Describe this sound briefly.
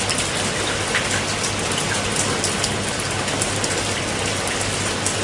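Steady rain falling on leaves and wet concrete steps, a constant hiss dotted with many separate drop ticks.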